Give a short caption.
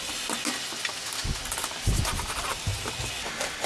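Light clicks, taps and soft knocks of plywood jig parts and a metal dowel pin being handled and fitted together on a wooden bench.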